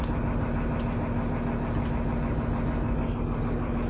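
Volvo 290 excavator's diesel engine running steadily, heard from inside the cab, with a constant low hum. The engine keeps its revs, but the machine does not respond to its controls, a fault the mechanic traces to a stuck solenoid.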